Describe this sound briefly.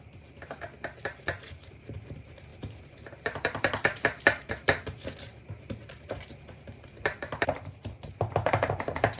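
Fingertips and palm pressing and patting soft brioche dough out across a parchment-lined metal baking tray.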